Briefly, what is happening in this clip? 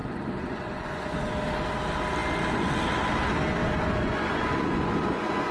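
Heavy diesel machinery working, most likely the motor grader's engine.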